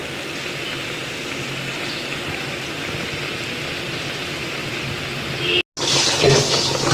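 Sugar syrup with apple pieces simmering in a pan, a faint steady bubbling. About six seconds in, after a short break, the syrup is boiling hard, with louder, crackling bubbling.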